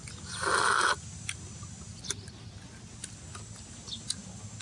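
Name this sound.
slurping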